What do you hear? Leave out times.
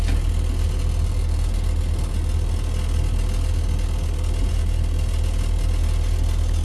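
Class 168 Turbostar diesel multiple unit heard from inside the carriage while on the move: a steady low drone of the underfloor diesel engine and wheels on the rails.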